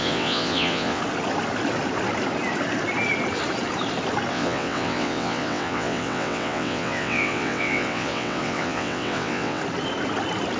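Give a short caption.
A steady rushing hiss like a flowing stream.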